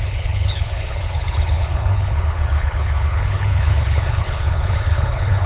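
Norfolk Southern diesel locomotives running as the train approaches from the tunnel: a deep low rumble that grows slowly louder.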